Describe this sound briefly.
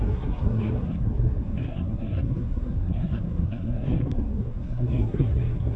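Steady deep rumble of a large Great Lakes bulk freighter passing close by, mixed with wind on the microphone, with people's voices in the background.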